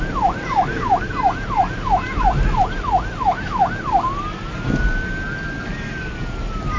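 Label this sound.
siren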